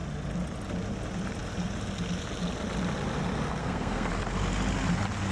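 A car's engine idling close by, then pulling away across the level crossing with tyre noise from the slushy road. The sound cuts off suddenly at the end.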